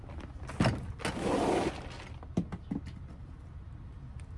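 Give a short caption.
Grocery bags being lifted from a shopping cart and loaded into a van: bags rustle, and items knock and thump as they are set down, a few sharp knocks scattered throughout, over a steady low rumble.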